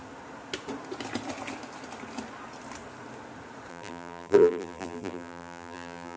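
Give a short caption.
Ground raw-mango juice being strained through a steel mesh strainer into a steel bowl: faint liquid trickling.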